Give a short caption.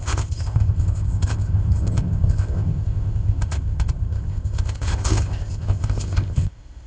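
A car's engine and tyres rumbling, heard from inside the cabin.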